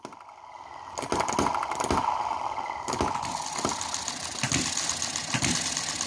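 A small model engine running, clattering, with irregular sharp knocks and a faint steady tone through the first few seconds.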